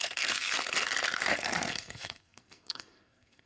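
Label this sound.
card pack wrapper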